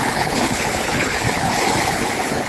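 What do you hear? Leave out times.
Strong wind over a choppy lake, with small waves washing against the rocky shore and gusts buffeting the microphone.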